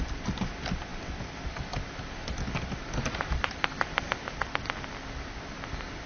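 Computer keyboard typing: scattered key clicks, then a quick run of about ten keystrokes around three and a half to four and a half seconds in.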